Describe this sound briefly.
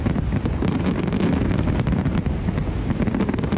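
Large aerial fireworks display: a dense, unbroken barrage of shells bursting, many sharp reports running together over a deep rumble.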